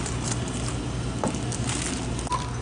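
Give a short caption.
Crinkling and handling of snack packaging and plastic bags, with scattered clicks over a steady low hum.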